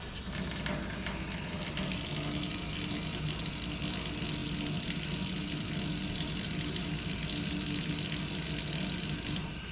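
Water running steadily from a newly installed commercial kitchen faucet into the sink, with a low steady hum underneath. The water has just been turned back on to test the new faucet for leaks.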